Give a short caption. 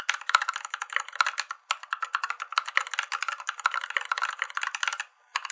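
Continuous fast typing on a NovelKeys NK65 aluminium-case mechanical keyboard with lubed and filmed NovelKeys Cream linear switches, lubed stock stabilizers, a silicone dampening sheet and PBT keycaps. It is a dense run of keystrokes broken by a few brief pauses.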